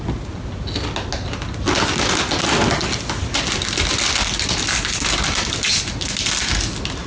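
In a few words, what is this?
snack bag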